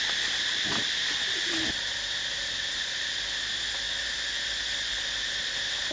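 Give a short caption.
A steady, high-pitched chorus of insects droning in the forest.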